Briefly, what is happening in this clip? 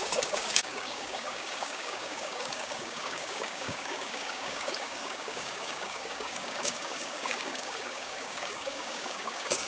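Small stream trickling steadily over rocks. A few short knocks and rustles of bamboo poles being handled stand out over it.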